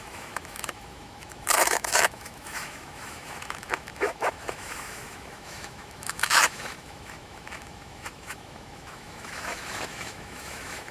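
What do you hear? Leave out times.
Short bursts of fabric rustling and scraping as combat trousers are tugged and adjusted while being worn.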